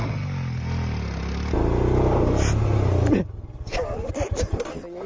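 Motorcycle engine held at high revs, then revved harder and louder about a second in as the rear tyre spins in loose dirt on a slope. The engine note cuts off suddenly about three seconds in, and people's voices follow.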